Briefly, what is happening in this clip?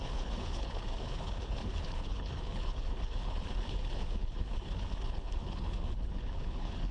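Car driving through heavy rain, heard from inside the cabin: rain on the roof and windscreen and the tyres on the flooded road, over a steady low road rumble.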